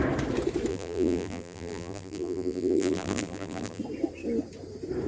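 A flock of fancy pigeons cooing, low wavering coos from several birds overlapping almost without a break, with a few short clicks among them.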